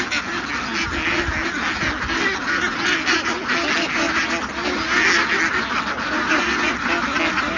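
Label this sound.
duck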